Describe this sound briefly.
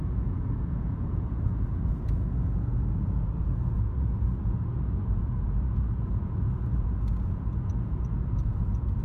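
Car driving along a road, heard from inside the cabin.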